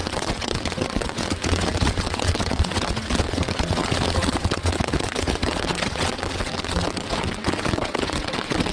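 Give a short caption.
Heavy rain pouring down steadily: a dense, even patter of many drops hitting the ground and nearby surfaces.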